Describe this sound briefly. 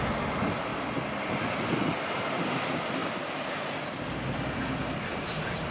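Heavy diesel trucks driving past close by, their engines rising in pitch in steps as they pull away through the gears.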